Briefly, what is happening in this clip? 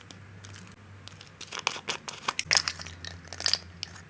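Plastic zip bags and small plastic tubs crinkling and clicking as they are handled. Hard hamster treats tap against a metal spoon and the plastic as they are scooped in. The sound comes in bursts of crackles and taps, with short quieter pauses.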